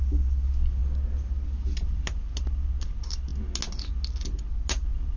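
Plastic lip gloss tube and wand handled close to the microphone: a run of small, sharp clicks and taps starting about one and a half seconds in, the loudest one near the end, over a low steady hum.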